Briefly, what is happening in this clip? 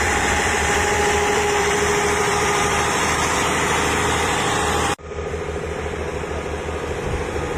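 Diesel engine of a single-drum road roller running close by, low and steady.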